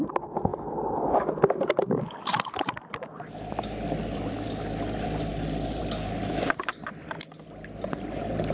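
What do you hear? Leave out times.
Underwater, a boat's motor hums steadily, carried through the water as a low drone of several even tones.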